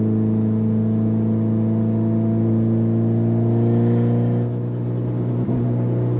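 Mitsubishi Lancer Evolution X's turbocharged 2.0-litre four-cylinder, fitted with an open dump pipe and titanium exhaust, droning steadily at highway cruise, heard from inside the cabin. About two-thirds through there is a brief rush of hiss, and then the engine note eases and drops a little in level.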